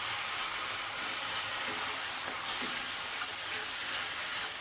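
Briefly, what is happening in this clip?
Onions and freshly added onion paste sizzling in hot oil in a metal wok, a steady frying hiss. A metal spatula stirs and scrapes the pan at intervals.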